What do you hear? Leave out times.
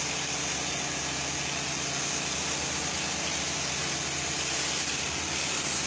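Boat engine running steadily, a low even hum under a loud, constant rushing noise.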